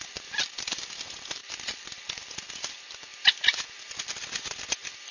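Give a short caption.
Knife slicing through the edge of a not-yet-fully-cured fibreglass laminate duct: irregular scratchy crackles and clicks, with an occasional short squeak of the blade in the resin.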